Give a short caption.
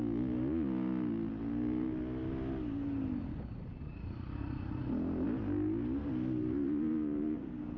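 Dirt bike engine running hard.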